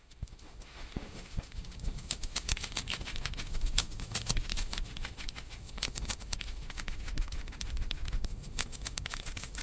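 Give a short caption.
Ground squirrel chewing a dandelion stalk and flower close to a microphone: rapid, irregular crisp clicks and crunches, over a low rumble.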